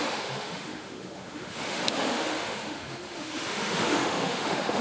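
Small lake waves breaking on a pebble shore and washing back, the rush swelling and fading every couple of seconds. A brief click about one and a half seconds in.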